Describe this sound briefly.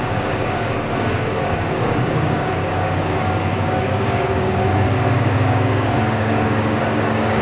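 Diesel railcar engine running and revving up as the single-car train pulls away from the platform.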